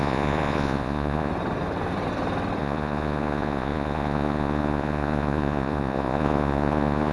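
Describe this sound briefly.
Small gasoline mud motor running steadily, pushing an aluminum jon boat along at an even speed.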